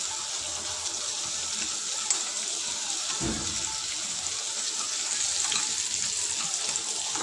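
Sliced bitter melon and onion sizzling steadily in a hot wok as they are stir-fried, with faint clicks of wooden chopsticks against the pan and one dull thump about three seconds in.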